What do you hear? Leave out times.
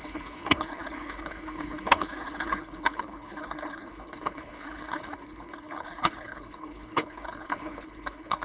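A vehicle engine running with a steady hum through slow traffic, overlaid by frequent sharp clicks and rattles.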